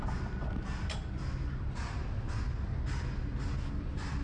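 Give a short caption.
Metal tools and transmission parts clinking and knocking as they are handled at a shop press.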